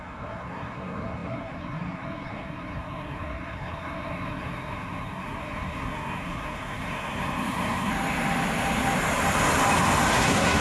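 An approaching train, its noise building steadily louder throughout and growing brighter and sharper in the last few seconds as it nears.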